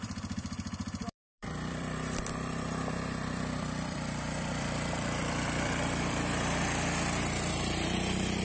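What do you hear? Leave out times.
Quad bike (ATV) engine idling with a fast, even pulse.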